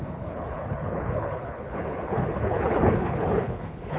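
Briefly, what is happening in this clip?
Eurofighter Typhoon's twin EJ200 turbofans on full afterburner.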